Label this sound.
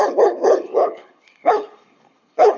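dog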